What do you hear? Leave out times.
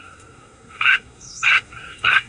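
Red-whiskered bulbul giving short, sharp chattering calls again and again, the 'ché chéc' decoy calls used to lure wild bulbuls, with a few short whistled notes that slide down in pitch.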